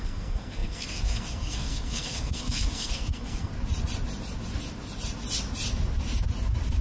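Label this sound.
foam eraser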